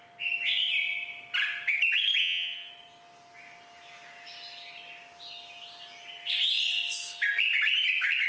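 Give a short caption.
Red-whiskered bulbul singing.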